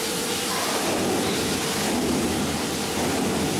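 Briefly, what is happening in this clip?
Steady industrial workshop noise: machinery running with a constant hum and hiss.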